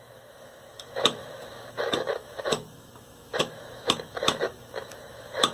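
Irregular sharp snaps and crackles, about ten of them spaced unevenly, from electrical arcing in the shorted deflection yoke of an Admiral PK1369 vacuum-tube television.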